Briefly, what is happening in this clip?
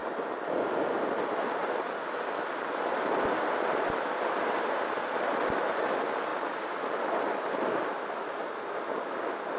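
Air rushing over the microphone of a small electric FPV plane's onboard camera in flight, swelling and easing, with a faint steady hum from the motor and propeller underneath.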